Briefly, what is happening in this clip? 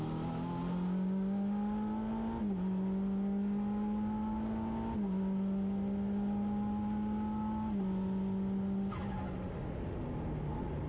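Saker RapX race car engine at full throttle, heard from inside the cabin: its note climbs and steps down at each quick upshift.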